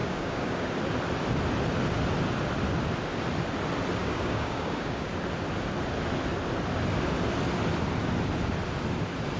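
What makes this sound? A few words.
sea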